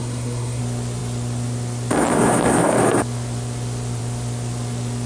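Steady low hum and hiss from VHS tape playback at a change between recordings, with a sudden noisy burst about a second long about one and a half seconds in.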